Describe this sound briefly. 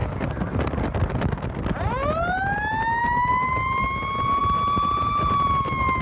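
Fire engine driving at speed, with steady engine and road noise.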